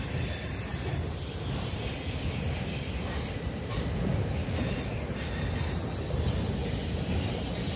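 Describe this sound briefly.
Loaded autorack freight cars rolling past, a steady rumble of steel wheels on rail with a high-pitched wheel squeal over it.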